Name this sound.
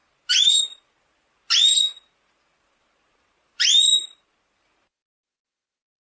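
canary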